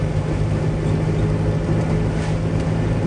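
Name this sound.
vehicle engine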